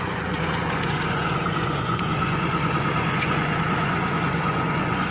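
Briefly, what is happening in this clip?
John Deere 5050 tractor's diesel engine running steadily under load as it pulls a reversible mouldboard plough deep through the soil.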